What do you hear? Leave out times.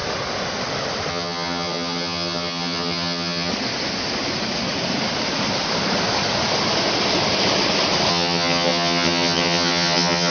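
A small creek rushing and splashing over boulders in a short cascade.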